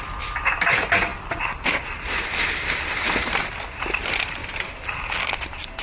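Plastic trash bins and the cart's cargo knocking and rattling as they are handled, in a run of irregular clatters. The loudest knocks come at the start and about a second in, over a steady low rumble.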